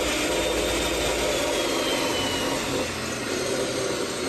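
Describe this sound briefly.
Hitachi CC16 abrasive cut-off saw running free with its 405 mm cutting wheel, no cut being made.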